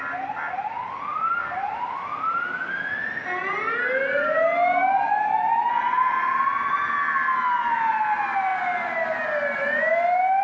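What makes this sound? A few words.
siren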